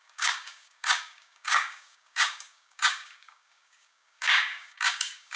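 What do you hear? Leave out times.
A cleaver chopping lemongrass stalks on a bamboo cutting board.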